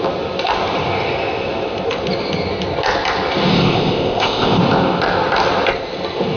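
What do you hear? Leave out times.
Badminton rackets striking a shuttlecock in a singles rally: about half a dozen sharp, crisp hits at irregular spacing over a low hall ambience.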